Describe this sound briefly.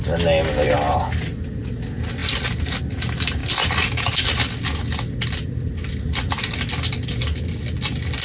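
Crinkling and tearing of packaging, with scattered small rustles and clicks throughout.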